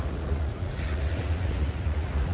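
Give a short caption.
Wind rumbling steadily on the microphone, with small waves and boat wake splashing against the edge of a concrete boat ramp.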